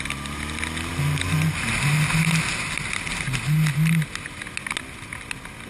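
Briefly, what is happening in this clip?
Kawasaki Ninja inline-four sport bike ridden on a wet road, heard from on the bike. The engine note rises and falls with the throttle.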